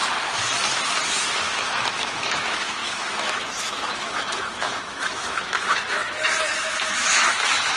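Ice hockey play on the rink: skates scraping across the ice under a steady hiss, with sharp clacks of sticks and puck now and then and a brief shout about two-thirds of the way through.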